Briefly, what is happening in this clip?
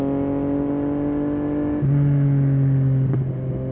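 Yamaha XSR900's 890 cc inline-triple engine through a Spark aftermarket exhaust.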